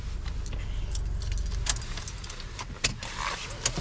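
Low, steady rumble of a car moving slowly, heard from inside the cabin, with four light jingling clicks spread through it.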